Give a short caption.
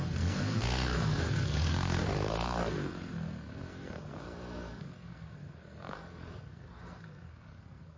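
Dirt bike engines revving up and down, the pitch rising and falling over and over as the bikes ride the jumps.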